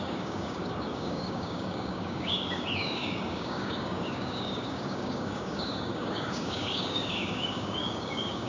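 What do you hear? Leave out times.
Small birds chirping over and over in short, high calls that often drop in pitch, over a steady low background noise.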